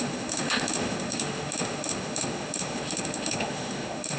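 Computer mouse button clicked repeatedly, faint, irregular clicks about three a second, picking out polygon faces one after another.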